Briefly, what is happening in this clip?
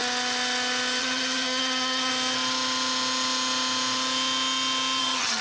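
Small electric food processor blending cooked peas into mush.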